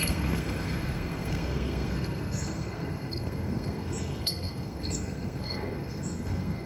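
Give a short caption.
Birds chirping outdoors.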